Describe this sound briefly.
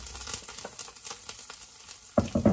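Food frying and sizzling in a pot while it is stirred with a wooden spoon, with a few utensil knocks.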